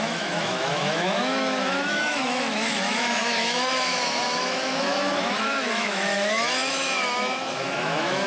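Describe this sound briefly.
Several 1:5-scale RC racing cars' small two-stroke petrol engines running together, each rising and falling in pitch as the cars accelerate and brake around the track, their whines overlapping.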